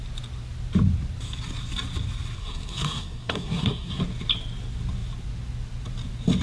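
Brake pads being unpacked from a cardboard box by hand: rustling and scraping of the packaging with scattered clicks, and sharp knocks about half a second in and again near the end as the parts are handled.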